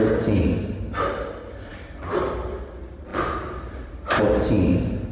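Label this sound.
burpees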